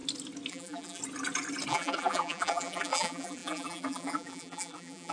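Water poured from a cup into a Keurig coffee brewer's reservoir, a trickling splash that builds about one and a half seconds in, with handling clicks and one sharp click about three seconds in. A steady low hum runs underneath.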